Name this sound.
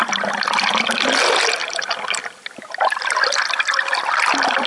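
water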